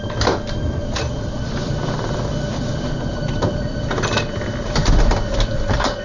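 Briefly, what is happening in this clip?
A door being opened and shut: a string of knocks and clicks.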